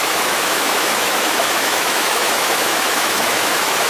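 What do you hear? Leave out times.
Water of the South Fork Skokomish River flowing, a steady rushing hiss.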